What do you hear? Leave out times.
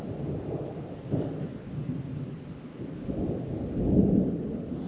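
Rolling thunder rumbling low and continuously.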